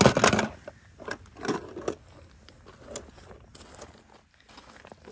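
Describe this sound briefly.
Irregular crunching of loose stones underfoot, the sound of footsteps on a gravel and rock pile.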